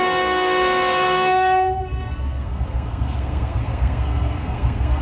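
The horn of a GE U40 diesel-electric locomotive sounds one long, multi-tone blast as its first departure signal and cuts off about two seconds in. After that, the locomotive's diesel engine runs with a low, steady rumble.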